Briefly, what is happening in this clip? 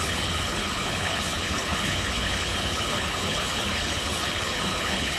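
Sunnen pin-fitting hone running with a steady electric-motor hum and faint whine.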